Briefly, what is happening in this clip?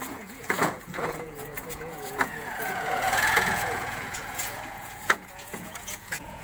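Banana hands being cut from the stalk with a knife and dropped into plastic crates: scattered sharp knocks and chops.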